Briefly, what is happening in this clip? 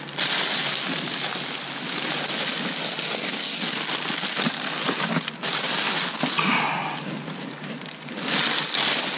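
Steady rain falling, with irregular knocks and rustles through it.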